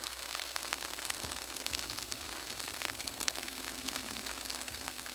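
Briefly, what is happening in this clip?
Light rain falling outdoors: a steady hiss with many small, irregular ticks of drops.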